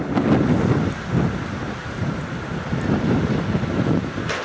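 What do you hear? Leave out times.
Construction-site noise of heavy machinery running, with wind gusting on the microphone in swells and a few sharp metallic knocks.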